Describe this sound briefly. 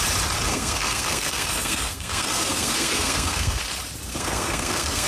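Skis hissing and scraping over packed snow on a downhill run.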